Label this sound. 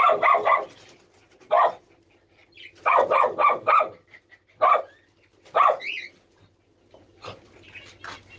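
dog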